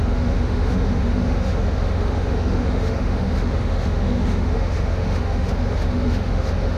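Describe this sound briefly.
Mobile crane's diesel engine running steadily, a loud, even drone with no change in pitch.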